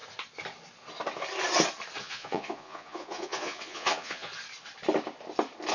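Glued cardboard false bottom of a box being torn out by hand: a string of short rips and crackles of tearing board and paper.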